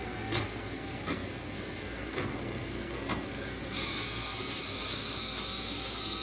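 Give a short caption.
Engines of a Tata 140 excavator and a tractor with a loaded trolley running steadily, with scattered knocks and clatters.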